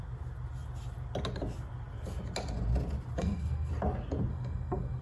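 About half a dozen light metal clicks and clinks from the parts of a quick-change tool post being fitted and tried on a mini lathe, over a low steady hum.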